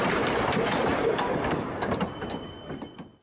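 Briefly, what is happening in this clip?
Open carriages of a 2 ft gauge narrow-gauge train roll past close by, their wheels clattering rhythmically over the rail joints and fading as they move away.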